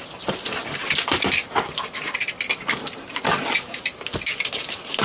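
Utility knife slicing through packing tape on a cardboard box, then the cardboard flaps scraping and rustling as the box is pulled open: an irregular series of short scratchy clicks and rasps, the loudest just before the end.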